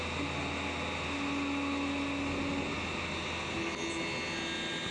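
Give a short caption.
EMCOTURN E65 CNC lathe machining brass bar stock: a steady mechanical whir.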